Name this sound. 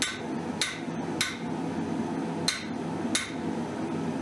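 hammer on anvil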